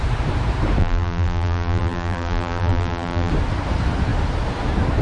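Wind rumbling on the microphone over the steady wash of waves breaking on the shore.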